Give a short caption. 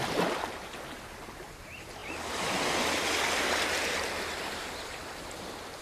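Ocean surf on a beach.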